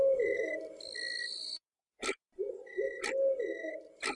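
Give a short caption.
Night ambience of frogs croaking, a steady repeating chirp and a single falling hoot.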